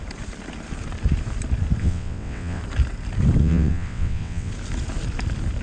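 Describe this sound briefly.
Mountain bike riding down a dirt forest singletrack: wind buffeting the microphone in swelling gusts, over tyre rumble on the trail, with scattered sharp knocks and rattles from the bike over the rough ground.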